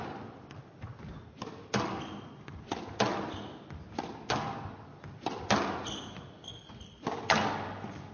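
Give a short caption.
Squash ball being struck back and forth in a rally.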